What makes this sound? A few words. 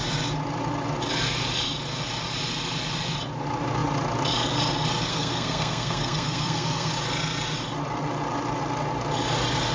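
disc sander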